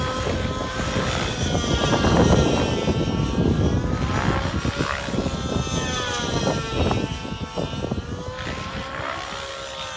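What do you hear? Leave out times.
Nitro-engined Align T-Rex 700XN radio-controlled helicopter flying aerobatics: the glow engine and rotors hold one steady note, which sweeps up and down in pitch several times as the helicopter swoops past.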